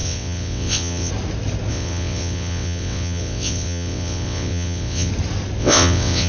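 A knife cutting through flat-leaf parsley stems held in the hand: a few faint, separate snips. Near the end comes one sharp knock, the loudest sound.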